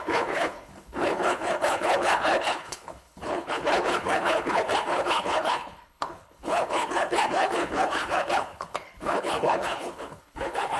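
A long metal file worked rapidly back and forth inside a hollow cane tube, rasping through the node membrane that closes the bore and roughing out the inside. It comes in several runs of quick strokes, broken by short pauses.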